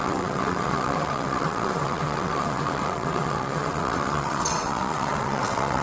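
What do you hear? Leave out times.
Homemade waste-oil burner stove running: a steady rushing rumble of the air-fed flame in the burner pot.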